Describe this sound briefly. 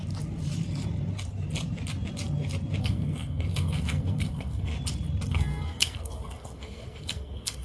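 Close-up eating sounds: a person chewing omelette taken by hand, with many small wet mouth clicks and smacks, and fingers working over a brass plate.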